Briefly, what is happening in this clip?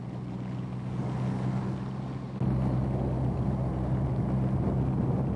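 BMW R nineT's air/oil-cooled boxer twin running steadily at highway speed, with wind and rain noise on the microphone.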